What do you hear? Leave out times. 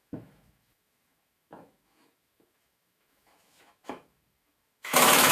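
Light knocks of plywood vise parts being handled.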